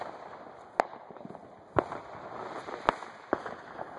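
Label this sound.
Roman candle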